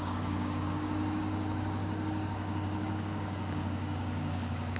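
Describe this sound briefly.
Diesel engine of a loaded Mitsubishi Fuso dump truck pulling at a steady low speed as the truck drives past, with the engine note holding an even pitch.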